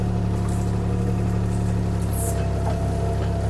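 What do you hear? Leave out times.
CAT 303C CR mini excavator's diesel engine running steadily as the machine backs away.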